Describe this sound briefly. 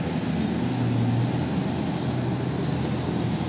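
Heavy diesel engines of a Hitachi EX2500 mining excavator and a Komatsu HD785 haul truck running as the shovel loads the truck: a steady deep drone whose pitch rises and falls a little as the engines work.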